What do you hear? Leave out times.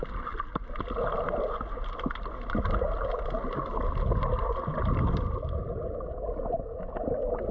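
Muffled underwater sound picked up by a camera held below the surface: rushing, gurgling water with a steady hum that drops out briefly a few times.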